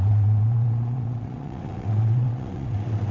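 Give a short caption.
Twin Allison V-1710 V12 engines of a Lockheed P-38 Lightning running at low power as the fighter taxis, a steady low drone.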